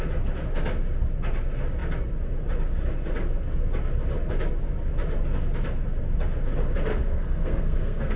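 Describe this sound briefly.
Moving electric train heard from inside the passenger car: a steady low rumble of wheels on rail, with many sharp clicks and clacks of the wheels over rail joints.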